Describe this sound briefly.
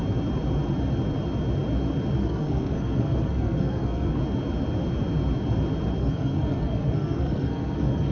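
Jet airliner engines running steadily: a loud, even rumble with a thin, steady high whine above it, holding unchanged throughout.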